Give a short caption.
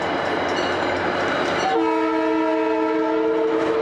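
Commuter train's chord horn sounding for a grade crossing.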